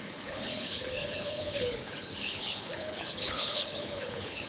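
Birds chirping, with a low call twice that holds steady for about a second before falling off at the end.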